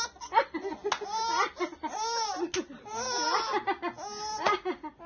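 A three-and-a-half-month-old baby laughing out loud, among its first laughs, in a string of short laughs.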